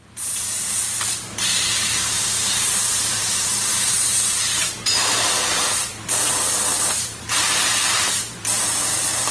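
Laser cutting machine cutting stainless steel sheet: a loud steady hiss of the cutting head's gas jet that stops and restarts several times between cuts, over a steady low machine hum.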